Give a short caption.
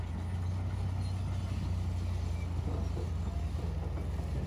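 Dump truck's diesel engine running with its bed raised, as a load of earth and rocks slides out and tumbles onto the pile.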